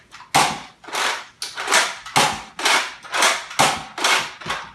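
Nerf Mega Rotofury pump-action dart blaster being pumped and fired in rapid succession: a run of sharp plastic clacks and shots at roughly two a second.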